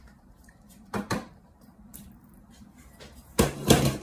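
A spatula taps twice on a small glass dish, then kitchenware clunks louder a few times near the end as it is handled and set down.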